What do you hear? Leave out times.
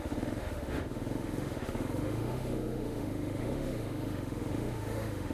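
KTM 690 Enduro R's single-cylinder engine running at moderate revs on a rough trail.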